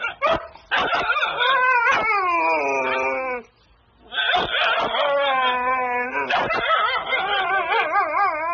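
A husky puppy and an adult husky trading drawn-out howling yowls back and forth, like husky 'talking'. It starts with a few sharp yips, then a long call that slides down in pitch, a short pause, and long wobbling calls that rise and fall.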